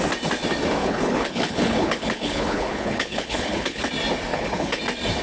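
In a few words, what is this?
train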